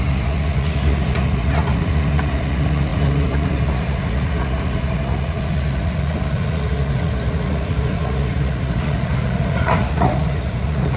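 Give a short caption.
Diesel engines of tracked hydraulic excavators running steadily under load as they dig and shift rubble and rock.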